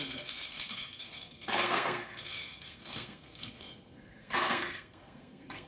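Small pebbles and coloured glass beads tipped from a glass plate into a glass bowl, clattering against the glass. A long rattling pour comes first, then a short spill about two seconds in and another about four and a half seconds in.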